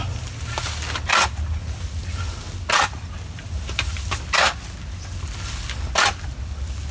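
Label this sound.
garden tool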